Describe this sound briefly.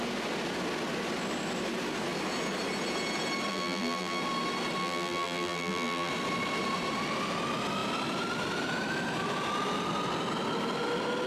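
Madrid Metro Line 3 train with its traction motors whining over a steady rumble.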